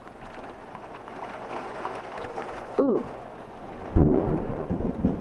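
Heavy rain falling steadily, then about four seconds in a very close thunderclap: a sudden sharp crack like a gunshot, rumbling on for about a second.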